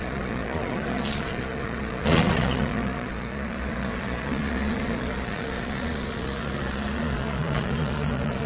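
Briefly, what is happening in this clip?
Caterpillar 319D hydraulic excavator's diesel engine running steadily as it digs and swings soil.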